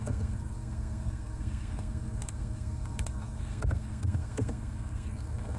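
A few scattered computer keyboard key presses, in a small cluster just after the start and another around three and a half seconds in, over a low steady hum.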